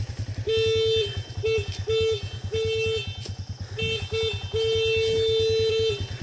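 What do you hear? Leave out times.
Motorcycle horn honked over and over, in long blasts and quick strings of short beeps, over the steady running of the motorcycle's engine.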